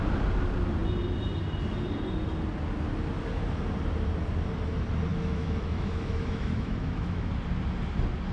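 Steady low rumble of road traffic and outdoor ambience, with a faint steady hum through the middle.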